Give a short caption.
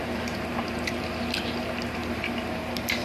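Close-miked wet eating sounds of watermelon and mango: soft bites, chewing and slurps, heard as scattered short clicks over a low steady hum.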